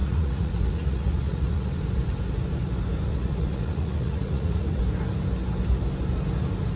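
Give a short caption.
Steady low rumble inside the cabin of an Embraer 175 regional jet taxiing on the ground, its engines at idle.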